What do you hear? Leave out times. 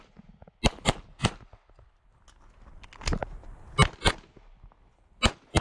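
Beretta 92 9mm pistol fired in quick double taps.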